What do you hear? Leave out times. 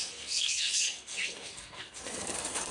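A flock of budgerigars flapping their wings in flight, with high chirping among the flurries of wingbeats.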